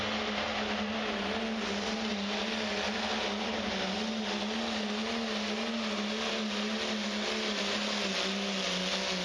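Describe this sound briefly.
Diesel pickup truck's engine held at full throttle under heavy load as it drags a weight-transfer sled in a truck pull.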